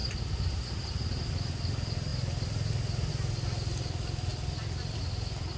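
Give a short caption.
Outdoor background: a steady low rumble.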